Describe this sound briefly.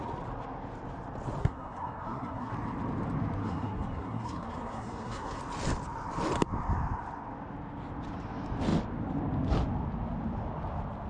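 A rope being worked through a metal D-ring on a truck's canvas tarp and tied off, with swishes of the rope and a few sharp snaps or slaps against the tarp over a steady background hiss.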